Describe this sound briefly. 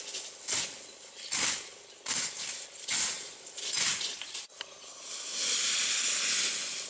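Machete or knife cutting through ferns and undergrowth.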